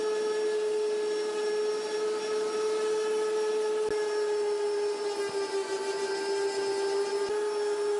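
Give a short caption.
Electric power sanding of a cured epoxy resin and wood panel, a steady motor hum with the pad scrubbing the surface.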